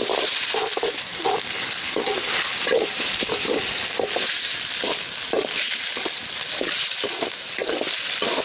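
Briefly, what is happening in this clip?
Pieces of goat liver sizzling and frying in a large metal pan. A metal spoon scrapes and clinks against the pan at an irregular pace as the meat is stirred.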